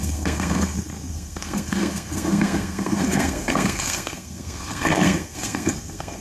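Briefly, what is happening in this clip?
Bulldog puppies scuffling over paving stones and knocking a plastic bucket about: irregular scrapes, patters and knocks.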